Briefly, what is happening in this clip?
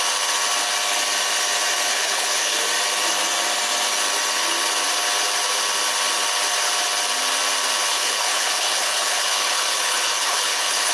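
Milling machine spindle running with a steady whine while an end mill spot-faces a cast-iron steam engine cylinder.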